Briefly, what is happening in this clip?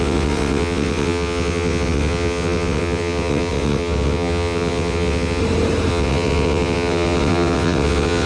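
Volvo EC480LC crawler excavator's diesel engine running steadily, with a steady whine from its hydraulics.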